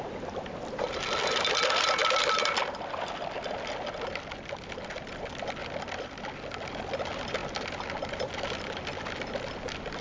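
Steady kitchen or restaurant background noise with light clatter. A louder rushing sound, like liquid pouring, rises about a second in and lasts roughly two seconds.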